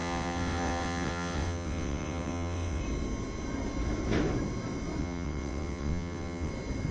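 CNC spindle turning a 2 mm four-flute carbide end mill at about 10,000 RPM, milling brass with a steady mechanical whine and high squealing tones. The higher squeal drops away a little over a second in, and a single sharp tick comes about four seconds in.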